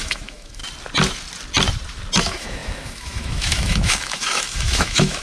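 Dry dead branches and twigs snapping with sharp cracks, four times, amid rustling of dry brush.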